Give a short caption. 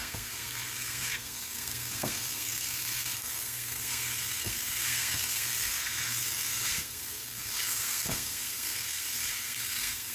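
Riced cauliflower with diced tomato and bell pepper sizzling in a hot frying pan as a wooden spatula stirs it, with a few short knocks and scrapes of the spatula against the pan.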